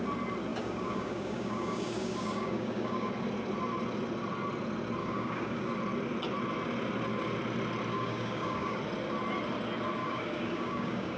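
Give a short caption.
Heavy truck engine running steadily.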